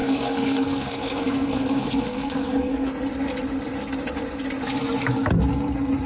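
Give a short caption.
Boat's live bait well filling from its pump.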